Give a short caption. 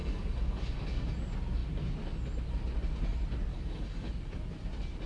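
Freight train cars (covered hoppers.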